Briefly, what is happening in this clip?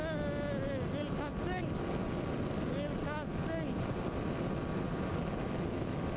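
Yamaha R15 V3's 155 cc single-cylinder engine running at a steady high speed, buried in heavy wind noise on the microphone.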